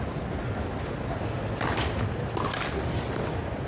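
A tennis ball being bounced on a hard court before a serve: a handful of sharp, short knocks, the loudest about two seconds in. Under them runs the steady hum of a quiet stadium crowd.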